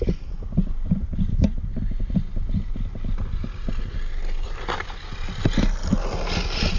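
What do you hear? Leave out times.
Small electric motors whining, their pitch rising and falling, over a constant low rumble and rushing noise.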